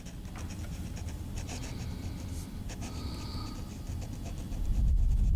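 Pen scratching on paper in short strokes, fading in from silence at the start. A low rumble swells near the end and is the loudest part.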